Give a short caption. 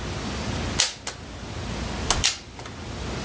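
An HO scale RailCrew switch machine being thrown back and forth by its fascia-mounted toggle lever.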